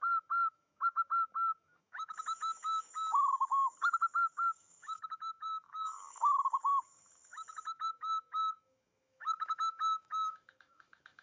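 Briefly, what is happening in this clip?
Several zebra doves cooing over and after one another, each phrase a rapid staccato run of notes that ends in lower, dropping notes, with short pauses between phrases.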